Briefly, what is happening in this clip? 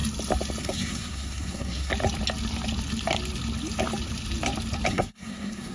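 Boiled chicken pieces and their cooking liquid pouring from a steel bowl into a clay pot: a steady watery pour with many small clicks and splats as pieces drop in.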